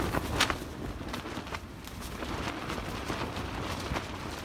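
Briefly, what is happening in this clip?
Strong gusty wind buffeting a dome tent: the nylon fly flaps with several sharp snaps.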